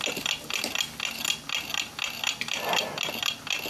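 A mechanical clock ticking steadily, about four ticks a second.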